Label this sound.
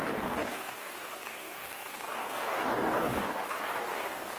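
wind noise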